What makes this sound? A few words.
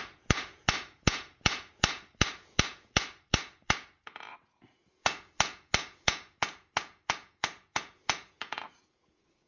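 hammer on anvil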